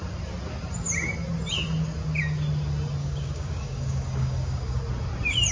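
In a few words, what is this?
thrush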